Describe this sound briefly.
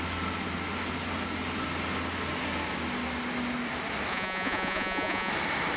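Diesel multiple-unit passenger trains running through a station.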